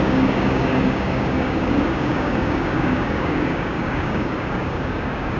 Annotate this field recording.
The Station Square at night, Sony ECM-MS907, Sony Hi-MD MZ-RH1